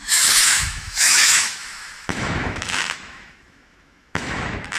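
Consumer firework rockets hissing and bursting. There are two loud hissing rushes in the first second and a half, then sharp bangs about two and a half and about four and a half seconds in, each trailing off in a hiss.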